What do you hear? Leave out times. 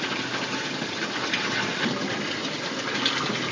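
Kitchen sounds.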